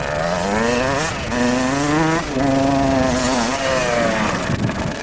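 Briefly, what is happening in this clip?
Kawasaki KX60 60cc two-stroke motocross bike revving as it is ridden.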